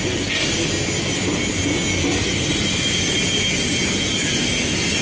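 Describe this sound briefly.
Steel fabrication shop din.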